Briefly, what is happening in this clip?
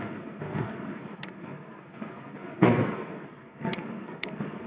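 Computer mouse clicks and keyboard keystrokes: several short sharp clicks.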